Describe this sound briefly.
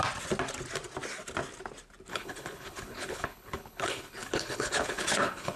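Cardboard box being handled, its flaps folded and pushed shut: irregular scrapes, rustles and light knocks of cardboard.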